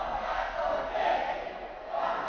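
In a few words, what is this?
crowd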